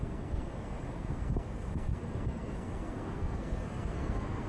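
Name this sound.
traffic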